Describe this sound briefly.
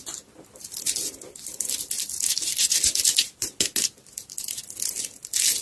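Thin plastic candy wrapper crinkling and tearing as it is pulled off a small lollipop by hand.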